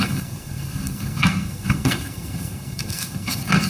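Hands twisting two red electrical wire ends together, faint rustling with a few small sharp clicks, the clearest about one and a half seconds in and a cluster near the end.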